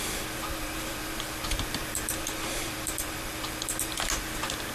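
Computer mouse and keyboard clicks: a few sharp separate clicks, several in quick pairs, with the loudest just after four seconds, over a faint steady low hum.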